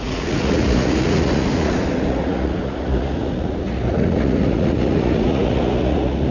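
Sea surf washing onto the shore, swelling about a second in and again about four seconds in, with wind buffeting the microphone.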